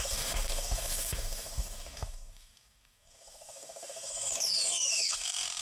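Produced jungle ambience: a rhythmic trilling animal chorus with regular soft knocks fades out to silence in the middle. It then fades back in, with several quick falling bird-like whistles near the end.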